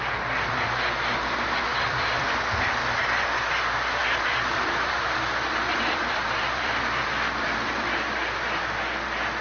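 Lionel O-gauge freight train running past on three-rail track: a steady rumble and clatter of wheels on the rails, mixed with the 4-8-4 Northern steam locomotive's sound-system chuffing.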